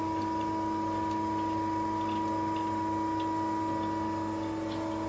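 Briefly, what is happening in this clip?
Stainless steel coil winding machine standing powered with a steady, even hum, with a few faint light clicks of metal parts being handled.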